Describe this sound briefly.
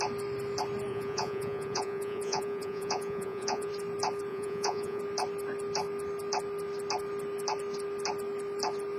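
Edmond Mathey-Tissot minute repeater pocket watch movement ticking steadily as its escapement runs, with a steady low hum underneath.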